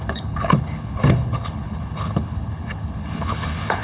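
Handling noises on a workbench as a charger is picked up and set aside and a cable is laid out: a few separate knocks and clicks, the loudest a thud about a second in and a sharp click near the end, with a brief rustle just before that click.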